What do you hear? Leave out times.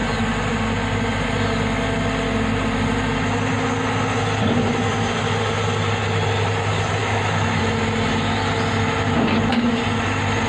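Hyundai Robex 110-7 excavator's diesel engine running steadily under hydraulic load while loading rock into a tipper truck.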